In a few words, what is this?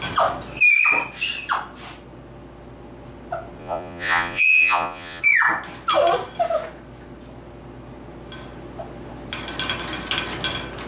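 puppy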